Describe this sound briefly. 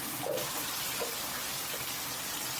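Water running steadily from a tap or shower in a small tiled shower stall.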